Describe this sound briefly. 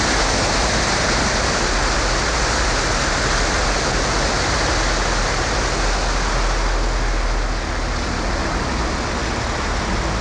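Loud wind rush over a camera mounted on the wing strut of a Maule M5-180C in low flight, with the 180 hp engine and propeller droning under it and a heavy low buffeting rumble.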